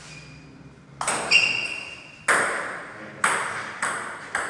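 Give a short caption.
Table tennis rally.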